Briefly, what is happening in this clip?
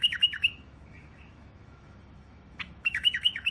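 White-eared bulbul singing.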